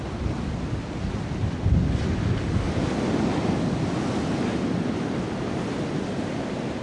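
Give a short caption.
Ocean surf breaking and washing into a rocky lava-rock cove.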